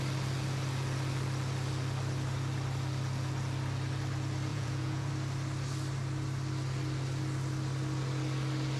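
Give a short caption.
A machine running steadily at one constant pitch: a strong low hum with an even hiss above it.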